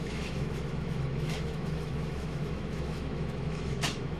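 A steady low hum fills the background, with brief mouth clicks from chewing: a soft one about one and a half seconds in and a sharper one near the end.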